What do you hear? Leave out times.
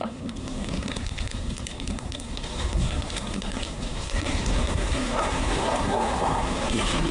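Wood fire crackling under a grill grate.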